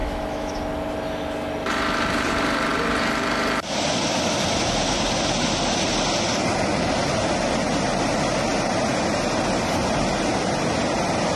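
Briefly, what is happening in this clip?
A steady rushing noise that changes abruptly several times.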